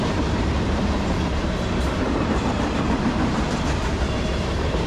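Freight cars of a CSX manifest train rolling past close by: a steady loud rumble of steel wheels on the rails with a rhythmic clickety-clack.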